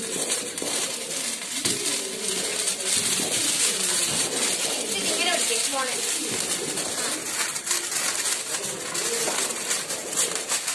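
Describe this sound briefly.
Hand-held sparklers burning with a dense, high-pitched fizzing crackle.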